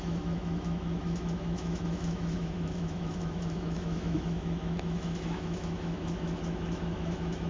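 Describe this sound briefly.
Mercedes-Benz Citaro C2 Hybrid city bus running with a steady engine drone.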